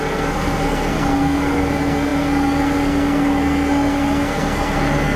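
John Deere compact tractor's diesel engine running steadily, with a steady whine from about a second in until near the end as the front loader raises the bucket off the ground.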